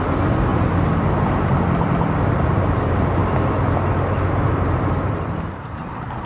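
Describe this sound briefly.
Car engine running with a steady low hum and road noise, heard from inside the car.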